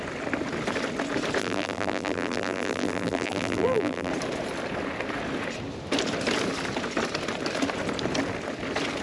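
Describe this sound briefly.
Mountain bike rolling down a narrow dirt singletrack.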